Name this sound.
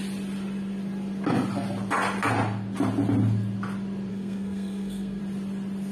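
kitchen utensils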